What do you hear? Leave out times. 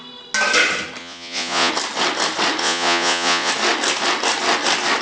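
Pull-string manual food chopper being yanked over and over, its blades whirring and chopping through onion, green chilli, ginger and garlic in the bowl.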